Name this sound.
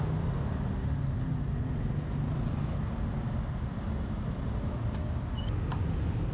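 traffic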